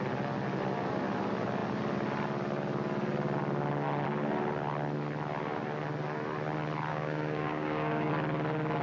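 Piston engines of a propeller-driven bomber droning steadily in flight, with a slight waver in pitch.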